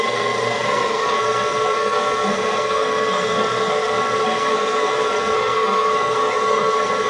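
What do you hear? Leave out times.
Electric mixer motor running steadily with a whine while mixing bread dough as flour is worked in.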